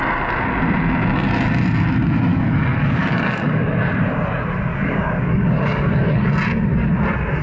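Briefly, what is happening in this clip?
Dassault Rafale fighter jet in flight.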